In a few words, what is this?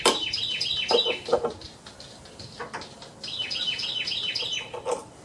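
songbird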